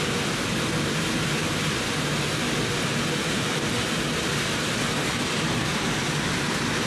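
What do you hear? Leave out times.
Steady, unchanging machinery noise of a PCB recycling line running, with its screw conveyors and elevators switched on.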